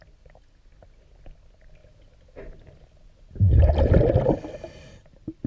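Underwater recording of a scuba diver's regulator exhaling: one rush of bubbles lasting about a second, about three and a half seconds in, over a faint background of scattered small clicks and crackles in the water.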